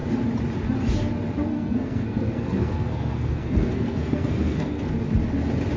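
Inside a moving city bus: steady, loud engine and road rumble heard through the cabin.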